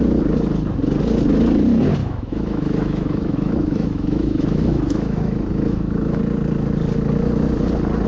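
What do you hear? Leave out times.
KTM EXC enduro motorcycle engine running under load while riding, heard from the bike.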